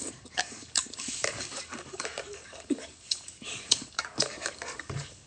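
A person eating ramen noodles off a fork: soft slurping and chewing, with scattered light clicks and scrapes of the fork in the pan.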